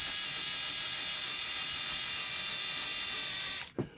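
Power drill running with a steady high-pitched whine as it drills out a rivet in a die-cast model truck's plastic chassis, then stopping near the end, followed by a short click.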